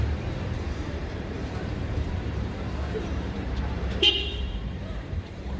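Outdoor street ambience with a steady low rumble, and one brief, high, pitched sound with several tones about four seconds in.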